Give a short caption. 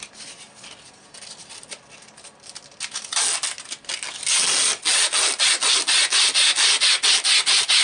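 Flat abrasive bar worked back and forth across the edge of a steel belt buckle, grinding down its sharp 90-degree corners. Light handling comes first.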